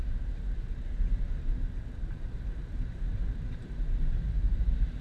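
Cabin noise of a Nissan Grand Livina driving on a wet road: a steady low rumble from the engine and tyres, with the hiss of tyres on wet tarmac.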